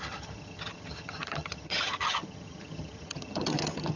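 Ratchet socket wrench clicking in one quick burst a little before the end, with faint scraping of the tool on the fastener before it, as a fastener holding the rear diffuser is undone.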